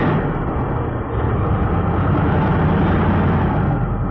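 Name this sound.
monster truck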